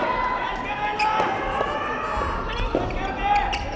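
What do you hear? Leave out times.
A soft tennis rally on a wooden indoor court: the rubber ball is struck by rackets and bounces on the floor several times, each a sharp pop. Long, drawn-out shouts from the team benches run underneath.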